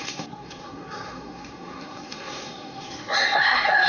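A bite into a crispy fried egg roll, with a few sharp crackles at the start, then quiet chewing. A woman's voice comes in near the end.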